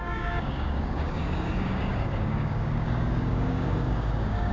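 Honda ADV 160 scooter's single-cylinder four-valve engine running steadily while ridden in slow, heavy traffic, under wind and road noise and the rumble of nearby buses and trucks. A brief higher tone sounds just after the start.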